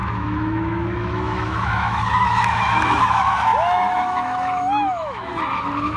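A car drifting on asphalt: its tyres screech continuously while the engine runs hard underneath. About three and a half seconds in, one high tone holds, then sweeps up and falls away.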